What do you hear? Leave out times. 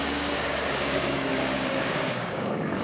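Ursus 5314 tractor's turbocharged diesel engine running under load as its front loader pushes snow.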